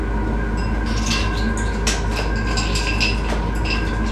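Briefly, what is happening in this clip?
Ice clinking in a glass as water is sipped from it.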